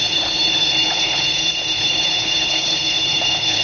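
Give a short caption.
Steady high-pitched whine of the KA-TE pipe robot's electric grinding head running against the pipe wall, grinding out a crack.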